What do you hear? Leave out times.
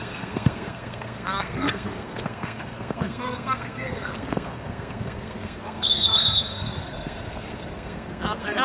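Seven-a-side football on artificial turf.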